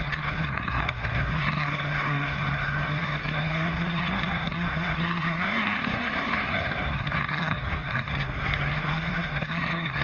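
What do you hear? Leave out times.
HPI Baja 5B 1/5-scale RC buggy's two-stroke petrol engine heard up close from on board, its pitch repeatedly rising and falling as the throttle is opened and eased, over a steady rush of noise.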